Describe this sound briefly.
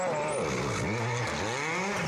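Rally car engines revving hard past the stage, the note climbing and dropping again and again through gear changes and lifts.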